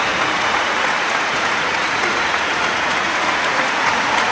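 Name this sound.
applause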